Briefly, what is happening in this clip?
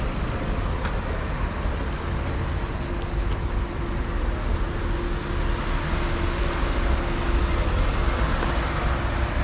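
Town street traffic.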